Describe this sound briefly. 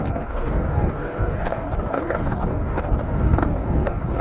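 Steady wind and road noise from riding an e-bike, with wind rushing over the microphone.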